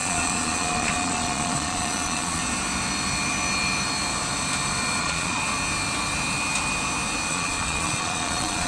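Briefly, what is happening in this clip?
A running WPC decking profile extrusion line.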